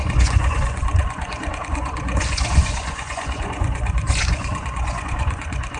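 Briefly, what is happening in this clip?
Small engine of an outrigger fishing boat running steadily, with a few sharp knocks scattered through.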